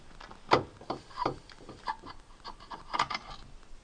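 Irregular clicks, knocks and rubbing of metal suspension parts as a coilover strut is worked into place on a VW T5 front hub during reassembly.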